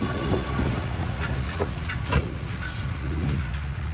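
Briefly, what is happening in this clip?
Railway freight wagons rolling in a shunting yard.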